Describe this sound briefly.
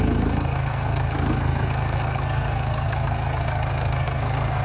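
A backhoe loader's diesel engine idles steadily.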